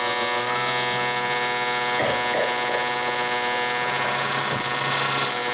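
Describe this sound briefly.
Amplified homemade string instrument played with a cordless drill held against its strings: a dense, steady drone of many sustained tones, with a few slow pitch slides and short scrapes.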